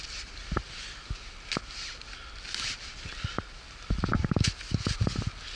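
Small hand spade digging into damp forest soil and leaf litter: scattered thuds and scrapes of the blade, with a quick run of several strikes about three and a half seconds in.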